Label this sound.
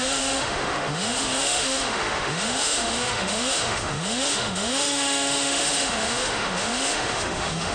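snowmobile engine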